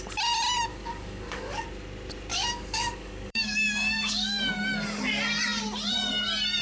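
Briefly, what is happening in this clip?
Cats and kittens meowing to demand food.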